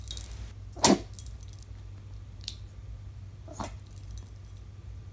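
Yorkshire terrier sneezing in a few short, sharp bursts, the loudest about a second in, with the metal tags on its collar jingling.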